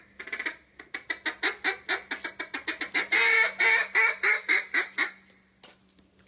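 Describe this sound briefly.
Hand-blown duck call played as a competition calling routine: several runs of rapid, clipped quacks separated by short pauses.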